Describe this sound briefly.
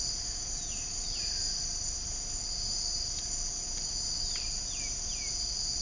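Rainforest insect chorus.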